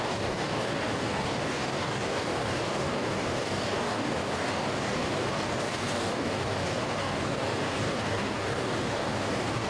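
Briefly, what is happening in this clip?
Steady rushing of flowing river water, loud and unbroken, with a faint low hum beneath it.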